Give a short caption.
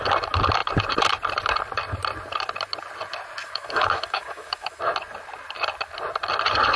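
Skis and poles scraping and swishing through deep powder snow, with frequent rattles, knocks and rubbing on the action camera as it is jostled.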